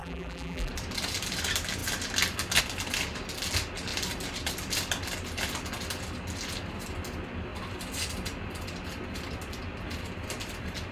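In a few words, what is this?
card pack wrapper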